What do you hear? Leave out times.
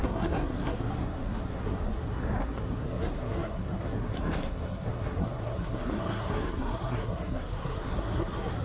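Wind buffeting the microphone of a rider's camera during a fast bicycle descent: a steady, loud rush strongest in the low end.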